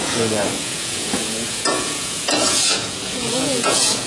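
Rice noodles sizzling in hot oil in an iron wok, with a metal spatula scraping and tossing them against the wok in a few sharp strokes.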